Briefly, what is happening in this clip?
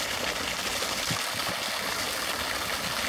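Water of a shallow stream running and splashing over a small drop, steady throughout.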